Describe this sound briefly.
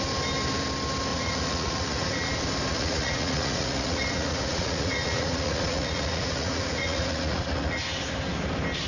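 Amtrak GE P42DC diesel locomotive running close by, its diesel engine giving a loud, steady drone with humming tones.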